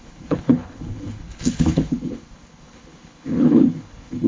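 A knife clicking and scraping on a plate while a chocolate bar is cut into pieces, with a few sharp clicks about half a second in and a louder low scrape near the end.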